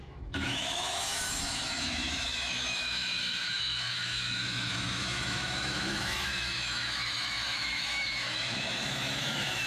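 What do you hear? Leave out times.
Corded circular saw cutting plywood, its whine sagging and recovering in pitch as the blade works through the board.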